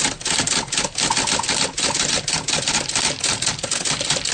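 Typewriter keys clacking in a rapid, uneven run that cuts off abruptly near the end.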